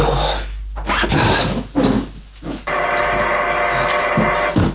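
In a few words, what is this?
intercom buzzer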